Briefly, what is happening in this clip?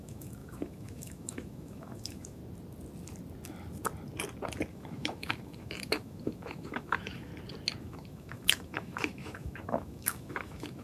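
Close-miked chewing of hazelnut chocolate cake, with many small, sharp crackles from its crunchy chopped-hazelnut chocolate coating.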